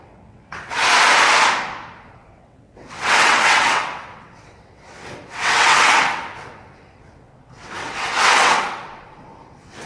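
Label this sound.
trowel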